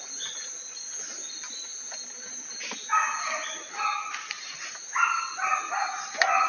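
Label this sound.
dog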